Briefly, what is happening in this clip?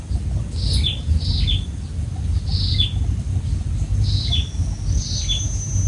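A bird calling.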